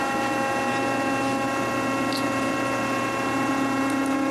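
Stepper motors of a DIY CNC router whining steadily as the machine moves the bit slowly through an automatic find-center probing cycle, the low part of the whine swelling and easing as the motion changes. A few faint, light ticks come about two and a half seconds in and twice near the end.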